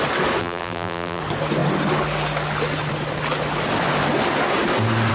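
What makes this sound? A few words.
surf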